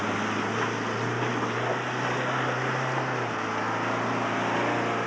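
Off-road 4x4's engine running as it drives through a shallow stream, with water splashing and rushing around it. The engine note rises a little about one and a half seconds in and drops back about halfway through.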